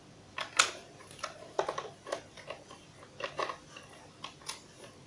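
Hard plastic toy parts clicking and knocking together as a wheel and screw are fitted onto a take-apart toy truck: a string of small, irregular clicks, the loudest about a second in.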